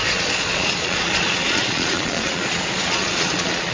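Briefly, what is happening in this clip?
Model freight train cars rolling past on the layout track: a steady hiss of wheels on rail over a low, even hum.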